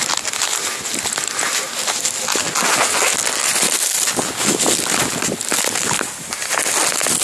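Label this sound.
footsteps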